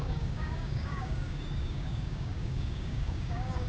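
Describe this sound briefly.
Busy city street ambience: a steady low rumble of motorbike and car traffic, with scattered voices of passers-by in the background.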